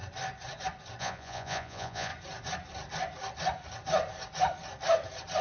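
Hand saw cutting through a pitanga (Surinam cherry) tree branch in steady back-and-forth strokes, about two a second.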